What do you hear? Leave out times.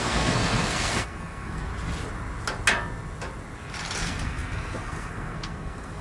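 Machine-shop noise.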